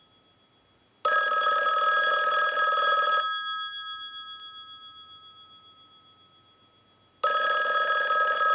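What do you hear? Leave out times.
Western Electric 500 rotary desk telephone's bell ringing on a standard ring cycle.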